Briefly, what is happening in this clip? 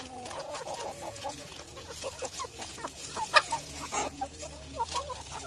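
A flock of Hmong mixed-breed chickens clucking steadily as they feed on lettuce, many short calls overlapping, with scattered small clicks among dry leaves.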